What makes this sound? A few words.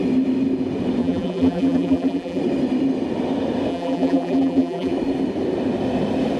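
train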